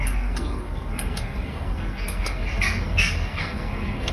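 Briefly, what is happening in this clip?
A garden-railway model locomotive running slowly over track and points, its wheels giving scattered light clicks.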